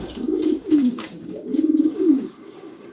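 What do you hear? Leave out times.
Domestic pigeons cooing, with repeated low, overlapping coos running on throughout.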